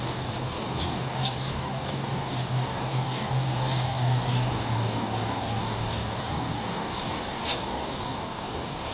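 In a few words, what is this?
birds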